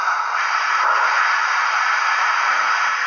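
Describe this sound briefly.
Sound from a Soundtraxx Tsunami2 decoder's speaker in an HO-scale brass Southern Pacific steam locomotive: three short whistle toots.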